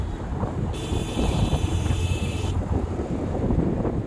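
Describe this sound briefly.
Road traffic heard from a moving vehicle: steady engine and tyre rumble.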